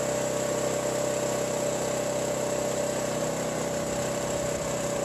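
Firman WH3300 dual-fuel inverter generator running steadily on propane, close by, with no load on it yet. It holds an even hum at one constant pitch.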